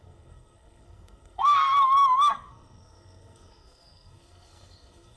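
A single high-pitched scream, held on one pitch for about a second, starting about a second in.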